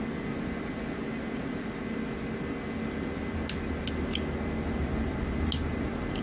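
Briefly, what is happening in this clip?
A dimple lock pick working the pin-in-pin stacks of a Kenaurd Mul-T-Lock-style mortise cylinder under tension, giving faint, scattered metallic clicks and small scrapes.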